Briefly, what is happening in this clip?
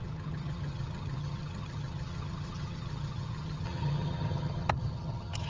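A car engine idling steadily as the tyre creeps forward.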